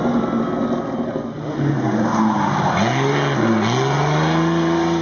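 Rally car engines at full throttle on a loose gravel stage. A second car comes in revving hard; its engine note drops and climbs again twice as it slides sideways through a corner, then holds high, with gravel and dust spraying from the tyres.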